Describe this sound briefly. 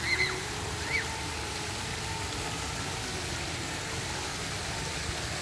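Fountain jets spraying into a pond: a steady rush of splashing water.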